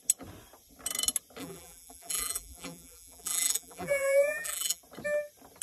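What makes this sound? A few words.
ratchet wrench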